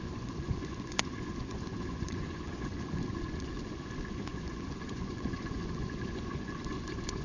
Trachoulas Beach, Gortina, Greece - Cooking with Fire
You can listen to the fire and the water boiling. We were cooking lentils..